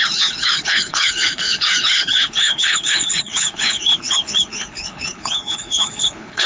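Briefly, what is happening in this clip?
Rapid bird-like warbling whistle.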